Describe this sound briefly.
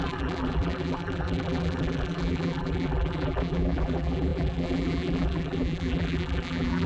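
Motorcycle engine running while riding, its pitch rising and falling as the speed changes, over a steady rush of wind and road noise.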